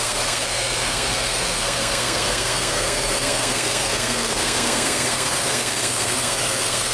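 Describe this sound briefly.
Parrot AR Drone 2.0 quadcopter in flight, its four electric rotors whirring steadily with a thin high whine as it flies and hovers.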